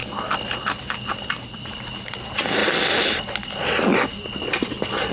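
Crickets trilling steadily, with close-up chewing of a mouthful of lettuce wrap: short wet clicks and crunches, and a louder hiss-like burst about three seconds in.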